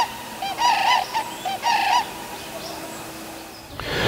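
Common cranes calling faintly: a run of short rising-and-falling calls in quick succession, stopping about two seconds in.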